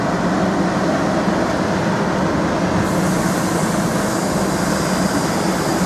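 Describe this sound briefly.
Steady hum and rumble of a Mark 3 passenger train with a driving van trailer standing at the station platform.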